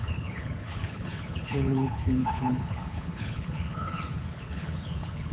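Crickets chirping in short high-pitched pulses repeating about once a second, with a few short falling bird calls, and a brief distant call of three short syllables about one and a half seconds in.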